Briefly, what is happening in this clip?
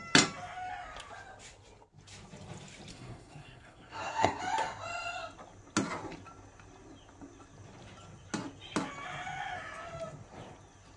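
A cooking utensil knocks and scrapes against a metal wok as a stew is stirred, giving repeated sharp clinks.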